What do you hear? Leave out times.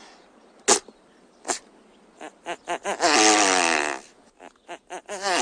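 Swan calling.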